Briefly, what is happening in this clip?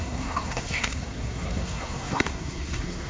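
Footsteps wading through a wet rice paddy, with water and mud sloshing and rice plants brushing past.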